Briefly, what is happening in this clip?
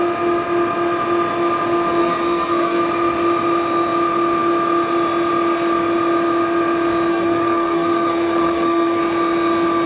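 Jet engines of a KC-135 tanker running steadily, heard from inside the cabin.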